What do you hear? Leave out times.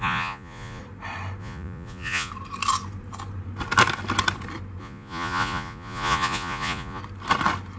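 Crisp ghost pepper tortilla chips being bitten and chewed, a run of irregular crunches.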